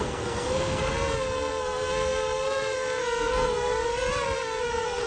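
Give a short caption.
FPV quadcopter's motors and propellers whining steadily.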